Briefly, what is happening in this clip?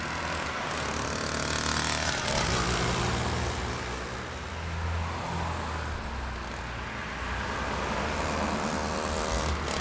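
Small two-stroke engine of a motorized bicycle with a jackshaft gear kit, running under way as the bike is ridden along a street.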